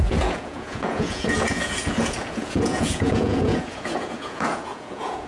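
Kitchen items being handled on a counter: a run of knocks and clinks, with a cluster of heavier thumps about two and a half seconds in.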